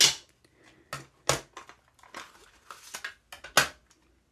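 Plastic compact cassettes and their hard plastic cases being handled, giving a string of irregular clicks and clacks. The sharpest come just after the start, about one and a half seconds in, and near the end.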